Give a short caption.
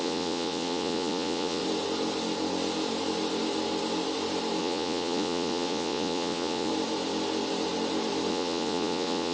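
Electric air compressor running steadily with a constant hum, under the continuous hiss of a compressed-air spray gun spraying black base coat onto motorcycle body panels.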